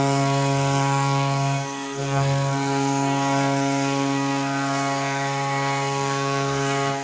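Hockey goal horn sounding in long, steady, low blasts, with a short break about one and a half seconds in: the signal of a goal.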